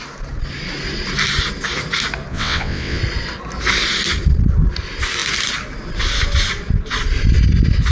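Aerosol spray-paint can hissing in a series of short spurts, each under a second, as paint lines are laid onto a wall. A few low thuds fall between the spurts, the loudest near the end.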